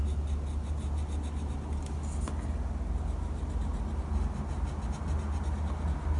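Black pencil crayon shading on paper, a faint scratching, over a steady low hum.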